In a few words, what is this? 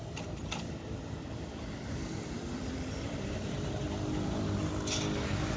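vehicle engine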